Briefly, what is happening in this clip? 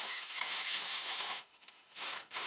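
Harsh rasping of a tool working on metal. It starts as a few short strokes.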